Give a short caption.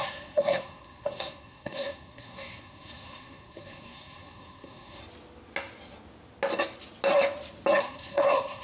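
Wooden spoon scraping and knocking against a non-stick wok as toasted sesame seeds are pushed out into a small steel bowl.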